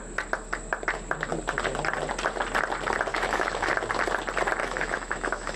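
Audience applauding: many hands clapping, dense and uneven.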